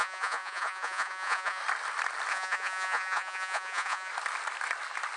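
Large crowd applauding, a dense patter of many hands clapping that eases off near the end.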